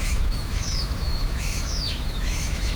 東港金斗公廟, Jhuangwei Township - In front of the temple
In front of the temple, Traffic Sound, Birdsong sound, Small village
Sony PCM D50+ Soundman OKM II